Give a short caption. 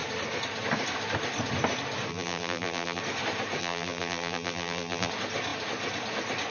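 Small sheet-fed offset printing press running: a steady mechanical clatter with frequent short clicks.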